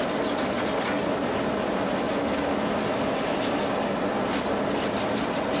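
Paper towel damp with isopropyl alcohol rubbing the metal base of a tower CPU heatsink, wiping off old thermal grease: soft, irregular rubbing strokes, with a short click at the very start.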